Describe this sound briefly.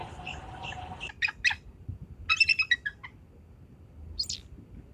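Hawk calling: several short, sharp chirping notes and a brief falling scream, with stretches of hissing background noise before and after.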